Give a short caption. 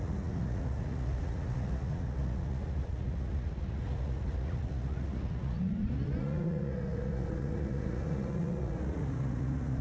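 Electric brushless motor (2212 1400KV) spinning an 8x6 APC propeller, a steady pitched drone heard from the onboard camera under a rush of wind noise.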